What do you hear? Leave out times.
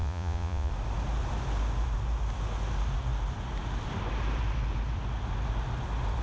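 Car driving on a wet road: a steady low rumble of wind buffeting the microphone and road noise.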